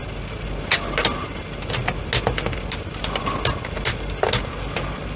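Front-panel push buttons of a Sony SL-C9 Betamax being pressed one after another, giving about eight sharp clicks at irregular intervals, starting about a second in.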